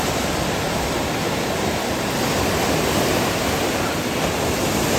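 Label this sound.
ocean waves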